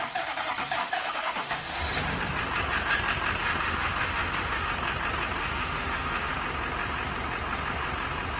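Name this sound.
diesel engine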